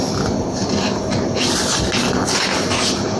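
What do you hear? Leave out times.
A picture book's paper page being turned by hand: faint rustling and a few soft taps, otherwise near silence.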